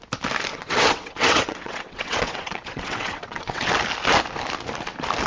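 Brown paper packaging being pulled open and handled, with an irregular run of crackles and crinkles, the loudest about half a second in.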